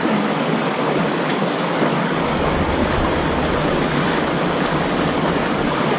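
Shallow creek water rushing over rocks in a riffle: a steady rush of water. A low rumble comes in about two seconds in.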